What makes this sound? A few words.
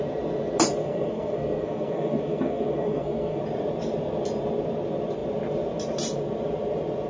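center punch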